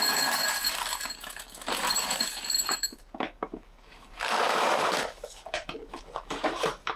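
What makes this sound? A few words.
pouring chocolate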